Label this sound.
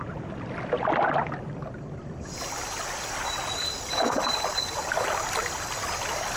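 water splash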